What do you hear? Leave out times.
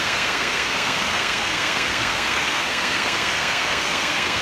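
Steady, even hiss with no distinct strokes or changes: the background noise of the recording.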